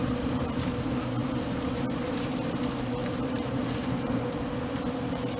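A steady buzzing hum from a small motor, with faint rustles and clicks of foil and towels being handled.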